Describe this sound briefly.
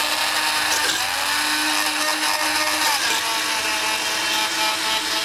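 Countertop blender motor running steadily with a high whine as it blends thick mayonnaise.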